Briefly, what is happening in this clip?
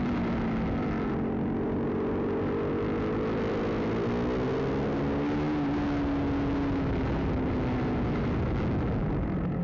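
KTM RC390's single-cylinder engine, heard up close from an onboard camera, revving up under throttle and dropping back again and again through gear changes and corners while lapping a track.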